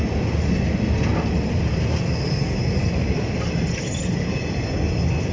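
Passenger train carriages rolling past on a steel truss railway bridge: a steady rumble of wheels on the rails.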